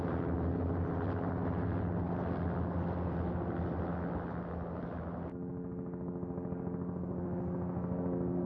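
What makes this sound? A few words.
helicopter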